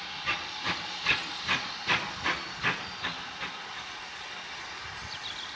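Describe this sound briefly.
Steam locomotive working: a steady steam hiss.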